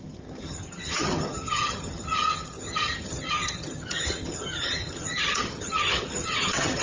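Short squeaks and clicks from the steel linkages and pivots of a homemade centrifugal weight machine as it moves, with three sharper metallic knocks, about half a second in, past halfway and near the end.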